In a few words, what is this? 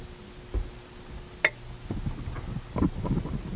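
relay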